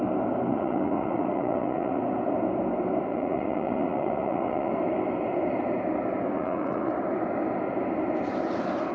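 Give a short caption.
Jet engines of a twin-engine wide-body airliner rolling out on the runway after landing, a steady, loud roar with no break.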